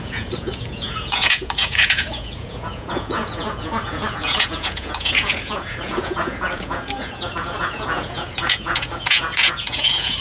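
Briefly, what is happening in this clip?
Chickens clucking, over scattered clicks and knocks from raw pork being seasoned and mixed by hand in a plastic bowl.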